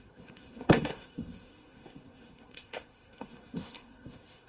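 Scattered light clicks and clinks of a costume-jewelry necklace being handled, with one louder knock a little under a second in.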